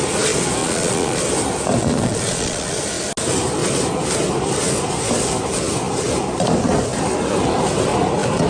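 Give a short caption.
Pufferfish pieces sizzling steadily as they are stir-fried in a nonstick wok, with a metal ladle scraping and knocking against the pan at irregular intervals.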